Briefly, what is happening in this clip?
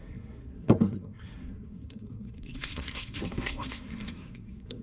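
Steady low hum of a small boat on the water.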